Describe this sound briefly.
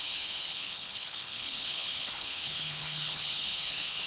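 Homemade wood mortising machine built around an old electric drill, running steadily as its bit cuts a mortise into a clamped block of wood. The drill motor's high whine sags in pitch several times under load and recovers.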